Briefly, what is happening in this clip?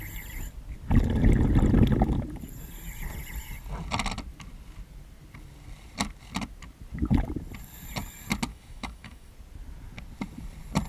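A diver breathing underwater.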